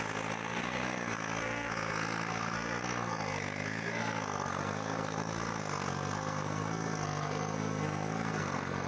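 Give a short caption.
New Holland 3630 tractor's three-cylinder diesel engine labouring under heavy load as it drags a weighted plough through the soil.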